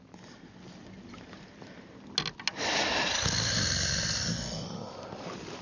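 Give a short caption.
Clicks and knocks of a fishing rod and reel handled in a kayak.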